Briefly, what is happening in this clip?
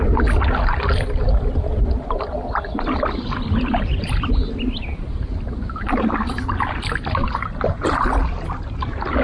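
Kayak paddling.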